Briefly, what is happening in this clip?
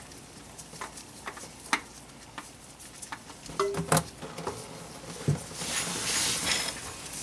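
Engine oil dripping into a drain pan from the oil filter mount, in irregular small ticks.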